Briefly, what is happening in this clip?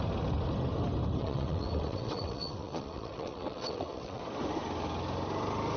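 Small commuter motorcycle's engine running at low speed, with rumble from the road and wind on the microphone.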